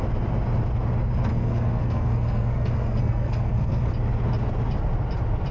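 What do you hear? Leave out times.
Cummins diesel engine of a Peterbilt semi truck running steadily as it drives, heard from inside the cab as a low drone with road noise.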